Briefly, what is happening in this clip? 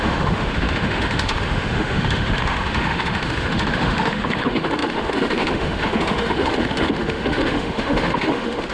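Mountain bike descending a rough trail: wind buffeting the action camera's microphone over continuous tyre noise, with frequent knocks and rattles from the bike over bumps.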